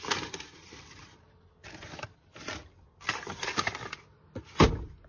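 Rustling and clicking as the owner's guide is handled in the glove box, in several short bursts, then one sharp knock near the end.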